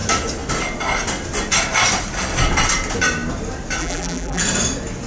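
Restaurant dishes and cutlery clinking and clattering: a string of short, scattered clinks.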